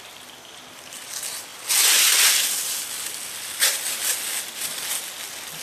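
Plastic bag rustling and crinkling in short bursts, the loudest about two seconds in.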